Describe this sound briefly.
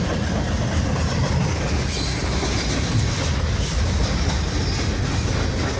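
Freight train passing at close range: tank cars, a centerbeam flatcar and hopper cars rolling by, a steady rumble of steel wheels on rail with scattered clicks as the wheels cross rail joints.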